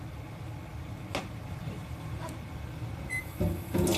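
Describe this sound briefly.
Kitchen knife cutting through an avocado and tapping the plastic cutting board.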